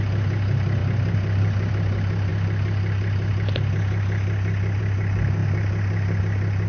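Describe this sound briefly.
Four-wheel-drive vehicle's engine idling with a steady low hum.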